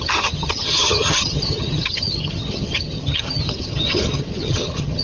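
Close mouth sounds of a man chewing a bite of fried banana coated in palm sugar: irregular wet smacks and clicks with short hissy bursts.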